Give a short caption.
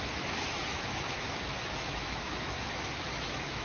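Torrential rain pouring steadily onto garden foliage and a wet tiled patio, an even, unbroken hiss.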